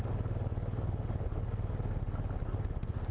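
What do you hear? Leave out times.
ATV engine running at a steady pace as the quad rides along a dirt trail: a low, even drone.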